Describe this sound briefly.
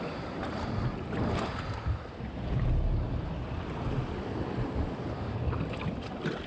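Wind buffeting the microphone over the wash of ocean surf.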